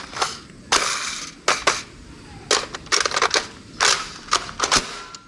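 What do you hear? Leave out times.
Plastic clicks, clacks and rattles of a Nerf Rival blaster being handled and reloaded, its magazine and priming parts worked.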